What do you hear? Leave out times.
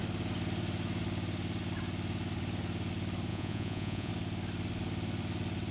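Small motorised sidewalk sweeper's engine running steadily close by.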